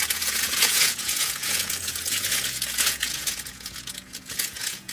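Continuous crinkling and rustling of paper as takeout sandwiches are handled and unwrapped.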